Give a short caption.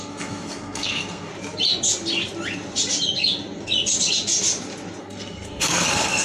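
Caged lovebirds giving bouts of short, high-pitched chirps.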